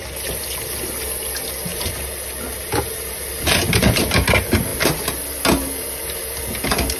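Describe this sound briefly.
Kitchen faucet running steadily into a stainless steel sink during hand dishwashing, with several bursts of clatter and knocks as plastic dishes and spoons are handled and rinsed under the stream.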